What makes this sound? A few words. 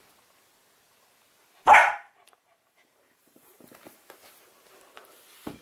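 dog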